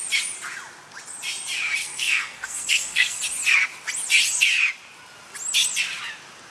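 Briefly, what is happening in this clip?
A baby monkey's high-pitched squeals and screams in repeated bursts.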